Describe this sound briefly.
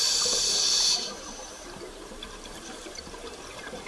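A scuba diver breathing through a regulator underwater.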